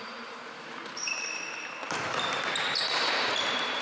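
Futsal game sounds on a hard indoor court: shoes squeaking sharply on the floor. From about two seconds in, the ball is kicked and thuds several times, with the hall noise rising.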